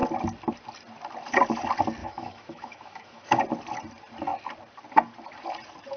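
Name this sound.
kayak hull splash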